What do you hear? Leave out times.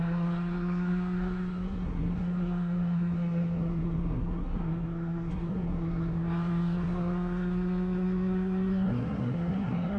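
Race car engine running hard under load, its pitch climbing slowly as it pulls.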